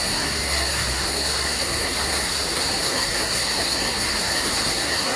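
Insects chirping in woodland: a faint, steady, high pulsing trill that keeps an even rhythm of several pulses a second.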